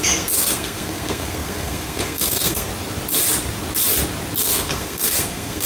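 Topeak mini ratchet wrench worked in short strokes on the e-bike's bolts, each return stroke giving a brief, faint high clicking burr, repeating about every half second from about one and a half seconds in.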